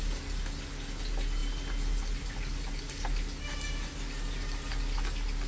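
Soft chewing and small wet mouth clicks of a person eating a cream-filled crepe roll, over a steady low hum.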